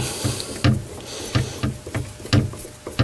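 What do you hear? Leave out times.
Irregular sharp clicks and light knocks as screws are fitted back into a VW Eos convertible-top hydraulic pump unit by hand.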